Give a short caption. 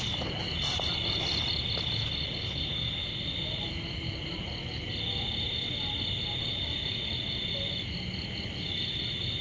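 Night insects trilling steadily: one sings in long trills with short breaks over a continuous high-pitched drone of others.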